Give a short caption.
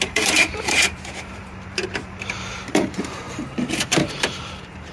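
Irregular small clicks and rattles of a plastic front lamp housing and the wire tied around it being worked loose by hand; the wire stands in for the lamp's broken retaining tab.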